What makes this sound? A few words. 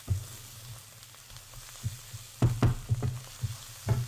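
frying onions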